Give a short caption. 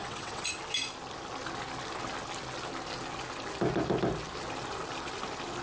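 Pot of rice in palm-nut (banga) sauce simmering with a steady bubbling hiss, with a wooden spatula stirring and knocking against the pot and a few clicks of a spoon.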